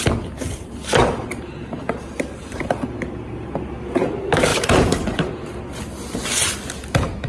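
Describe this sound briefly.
Cardboard boxes being handled and set down on a table: irregular thunks and knocks, with short scraping and rustling of cardboard between them.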